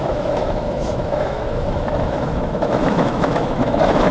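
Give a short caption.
Longboard wheels rolling over asphalt: a steady rumble with a faint hum, broken now and then by short clicks and knocks.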